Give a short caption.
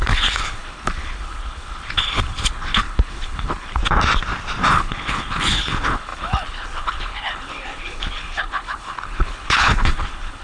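Repeated knocks and rubbing from a handheld GoPro action camera being moved about, over a steady rush of water, with brief indistinct voices.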